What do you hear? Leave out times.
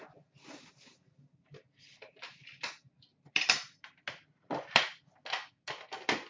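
Hands opening a sealed trading-card box: a run of short rustles, crackles and scrapes from the wrapper and cardboard as it is handled and pulled open.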